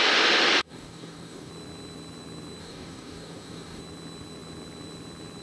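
Small propeller airplane's engine and cabin noise during a climb. A loud hiss cuts off suddenly about a second in, leaving a steady, quieter engine drone with a faint high whine, and a few clicks near the end.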